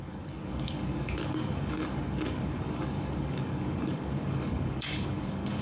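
A metal spoon clinking lightly against a soup bowl a few times, with one sharper clink near the end, over a steady low hum.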